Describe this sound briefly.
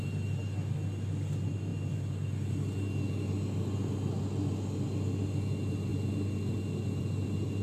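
Turboprop airliner in flight, heard inside the passenger cabin: the propellers and engines give a steady low drone with a strong hum and its overtones.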